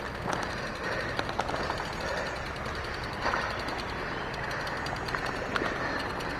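Steady rush of a river flowing over stones, with a few short clicks and knocks from a mountain bike being pushed over a rocky path.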